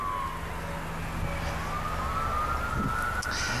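A siren wailing slowly, falling in pitch and then rising again, heard over a low outdoor rumble.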